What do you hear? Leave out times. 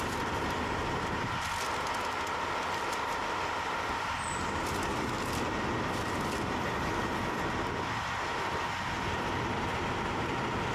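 Steady running noise of an idling semi-truck engine with a constant thin whine over it.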